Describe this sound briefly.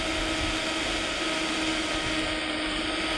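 Countertop blender running steadily, puréeing a thick green smoothie of frozen pineapple, avocado and cucumber.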